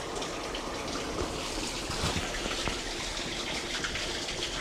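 Small creek waterfall trickling: a steady, even water hiss, with a few faint clicks.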